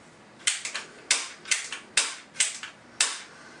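The action of a 3D-printed Liberator12k 12-gauge shotgun clacking as its charging lever and firing mechanism are worked by hand: about seven sharp clicks, roughly half a second apart.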